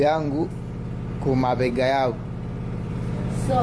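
A steady low engine hum runs under short bits of speech and grows slightly louder over the last second or so.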